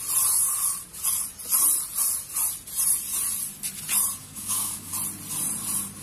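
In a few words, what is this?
brush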